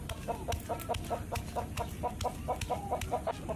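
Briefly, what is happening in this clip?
Knife slicing garlic cloves on a wooden chopping board.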